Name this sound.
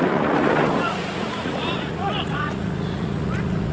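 engine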